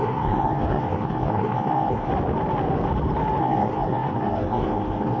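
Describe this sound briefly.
Motorcycle ride heard through a helmet-mounted camera: a steady low rumble of wind and engine, with a thin whistling tone that wavers slightly in pitch.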